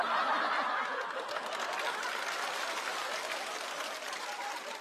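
Studio audience laughing and applauding, loudest at the start and slowly dying down.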